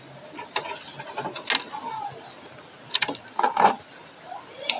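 Scattered sharp clicks and soft rustling from close handling. The loudest click comes about one and a half seconds in, and a cluster of clicks follows a little later.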